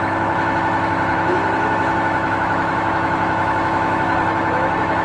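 Landing craft's inboard engine running steadily as the boat cruises, a constant drone with an even hum and no change in speed.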